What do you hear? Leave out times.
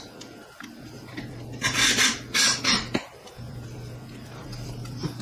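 Hand assembly of a pedestal shop fan: its metal and plastic parts and hardware being handled and fitted, giving scattered clicks and rattles with a few louder clattering, rustling bursts, over a low steady hum.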